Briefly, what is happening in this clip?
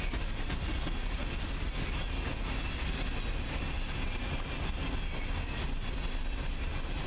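Steel coal hopper cars of a freight train rolling past, with steady wheel-and-rail noise and clickety-clack over the rail joints.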